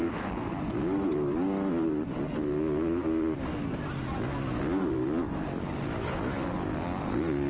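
Motocross bike engine revving hard under the rider, its pitch climbing and dropping again and again as the throttle is worked and gears are shifted.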